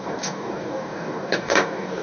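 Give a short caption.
Small metal parts of an ABU Ambassadeur 1500C baitcasting reel clinking and tapping as they are handled, in short irregular clicks.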